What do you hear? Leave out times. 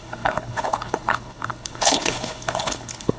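A trading-card hobby box being opened by hand and its wrapped card packs pulled out and handled, with irregular bursts of crinkling and tearing from the packaging.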